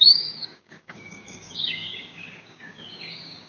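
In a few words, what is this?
bird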